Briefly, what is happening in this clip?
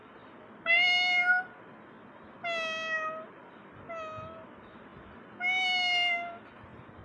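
Domestic cat meowing over and over.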